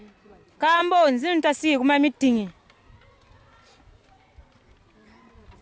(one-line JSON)
{"title": "Chinonge, Binga, Zimbabwe - Chinonge Women's Forum presents...", "date": "2016-06-16 11:55:00", "description": "...this is how it sounds when the women of Zubo's Chinonge Women’s Forum meet, present their project work to each other and discuss their activities in the community…\nZubo Trust is a women’s organization bringing women together for self-empowerment.", "latitude": "-18.00", "longitude": "27.46", "altitude": "846", "timezone": "GMT+1"}